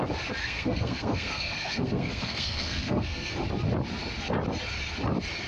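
Passenger train coach running at speed, heard at an open window: a steady rumble of wheels on the track with irregular knocks.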